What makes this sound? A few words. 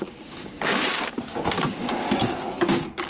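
plastic bag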